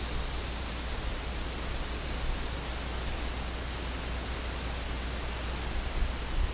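Steady, even hiss with a low hum underneath: unbroken background noise on a desk microphone.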